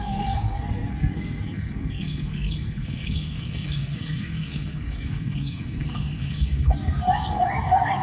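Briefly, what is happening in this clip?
Müller's gibbons singing to their group.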